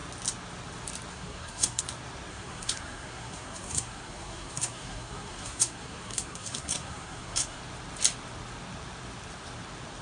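A knife cutting up vegetables held in the hand: irregular sharp clicks as the blade cuts through, over a low steady background rumble.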